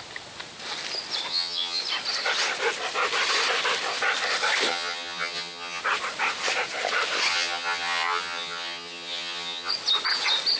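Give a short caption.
Dog panting through rough-and-tumble play with a young European badger, with uneven scuffling and rustling in the grass and short high chirps coming in clusters.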